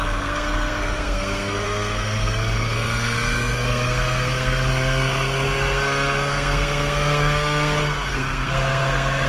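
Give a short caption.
Go-kart engine heard from the driver's seat, its pitch climbing steadily as the kart accelerates.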